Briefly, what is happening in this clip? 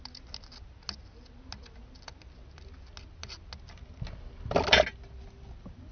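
Small scratches and clicks of a soldering iron tip and a metal tool working solder on a metal heatsink plate on perf board.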